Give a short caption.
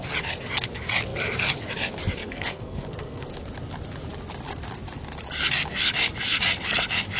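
A pug breathing and panting close up, with many small clicks and rustles throughout.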